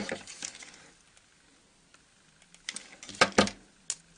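Handling noise from hands working craft materials on a wooden tabletop: short clicks and knocks in two clusters, one at the start and one about three and a half seconds in.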